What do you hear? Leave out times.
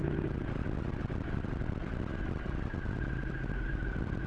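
Motorcycle running steadily at low, even revs while rolling downhill on a dirt road, with a steady high whine over the engine.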